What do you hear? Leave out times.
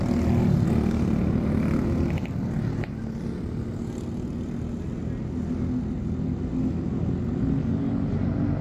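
Several racing go-karts running on a dirt oval, their small engines droning in a pack, the pitch rising and falling as they accelerate out of the turns and lift into them.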